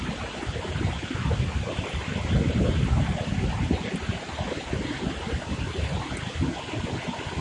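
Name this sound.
wind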